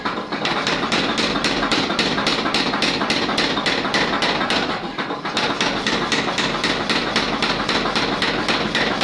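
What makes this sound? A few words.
power hammer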